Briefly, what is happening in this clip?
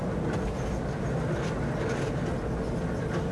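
Tram running along its track: a steady, loud low rumble of wheels on rails.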